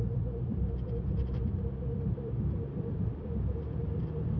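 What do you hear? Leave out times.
Inside a moving car's cabin: steady low rumble of the engine and tyres on the road, with a faint steady hum running through it.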